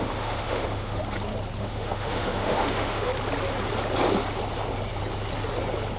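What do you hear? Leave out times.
Water lapping and sloshing, irregular and splashy, over a steady low hum.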